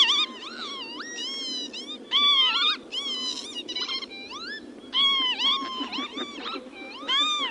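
Northern lapwing calling: a series of wheezy, slurred 'pee-wit' calls, each rising then falling in pitch. Four calls are loud, with fainter calls between them, over a steady low background hiss.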